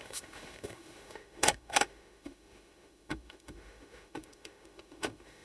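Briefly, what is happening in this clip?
Handling knocks of wood against a log wall as a wooden window frame is fitted into a small opening.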